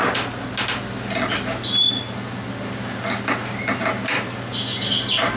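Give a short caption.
European goldfinch moving about a wooden cage: scattered sharp clicks and taps of its feet and bill on the perch and bars.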